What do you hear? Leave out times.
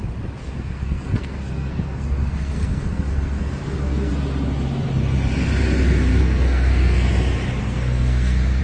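A car driving past on a snowy city street.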